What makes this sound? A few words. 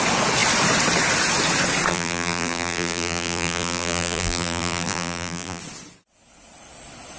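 stream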